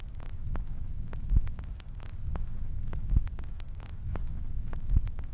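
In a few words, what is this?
hum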